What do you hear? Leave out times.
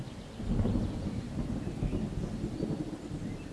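Rain falling.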